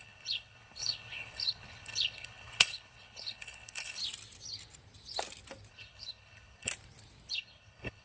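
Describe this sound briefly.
Small birds chirping over and over, with a few sharp clicks of pruning cuts into forsythia branches.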